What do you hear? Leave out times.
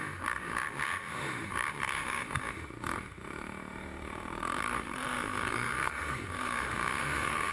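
Quad (ATV) engine: a low rumble with scattered knocks, dropping to near silence.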